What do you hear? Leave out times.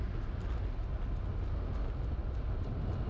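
Steady rolling noise of a fixed-gear bicycle's tyres on asphalt, with air rushing over an action-camera microphone.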